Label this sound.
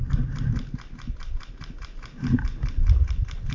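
clicking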